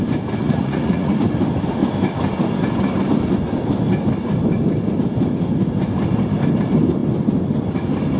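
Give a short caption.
A passenger train running through the station, its wheels rumbling and clicking over the rails.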